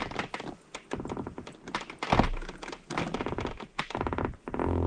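A run of knocks and taps from handling fishing gear as a pike tip-up is checked and its line pulled in by hand, with one heavier thunk about two seconds in. A short low hum comes near the end.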